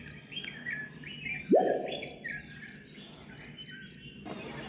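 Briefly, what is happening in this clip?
Wild birds chirping, a run of short, quickly repeated high chirps over a steady faint hiss.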